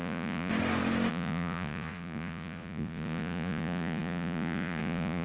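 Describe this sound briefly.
Lifan 110cc single-cylinder four-stroke motorcycle engine in a homemade utility buggy, running and revving up in several surges as the buggy drives off.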